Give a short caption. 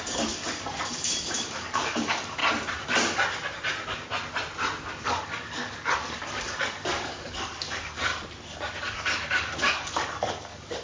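Boxer dog, recovering from knee surgery, panting quickly and evenly, a steady run of breathy pants.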